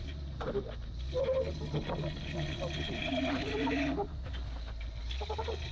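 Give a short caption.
Rock-crawling buggy engine running at low revs in a steady low rumble that swells and drops with the throttle as the buggy crawls up slickrock.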